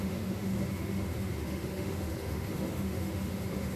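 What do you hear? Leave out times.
Steady hum of a kitchen range-hood extractor fan running over the gas stove.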